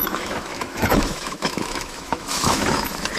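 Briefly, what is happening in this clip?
Mountain bike rattling over a rough trail: an irregular run of knocks and clatter from the bike over continuous tyre noise.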